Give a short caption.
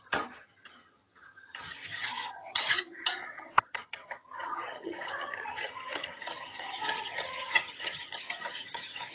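A spoon stirring and scraping a beaten egg mixture with microgreens in a stainless steel bowl, metal clinking on metal.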